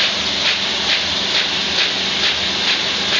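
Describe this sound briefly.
MBO paper-folding machine running: a steady hiss over a fast, even mechanical clatter.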